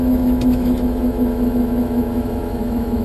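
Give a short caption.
Helicopter engine and rotor running on the ground, heard from inside the cockpit: a steady hum that slowly sinks in pitch over a low pulsing rumble, the rotor winding down. A few faint ticks come through.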